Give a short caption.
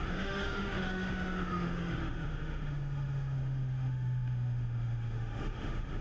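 Onboard sound of a USAC Ignite midget's Ford Focus four-cylinder engine running hard at a high, fairly steady pitch, with small lifts and pick-ups.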